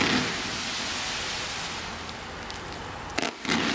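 Brilliant Fireworks 'Silver Cyclone Tail' 100-shot fan-shaped firework cake firing two shots about three and a half seconds apart, one just after the start and one about three and a half seconds in. Each is a sharp crack followed by a louder half-second rush of noise.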